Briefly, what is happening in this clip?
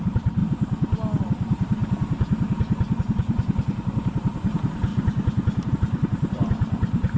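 A boat's engine running steadily with a rapid, even beat.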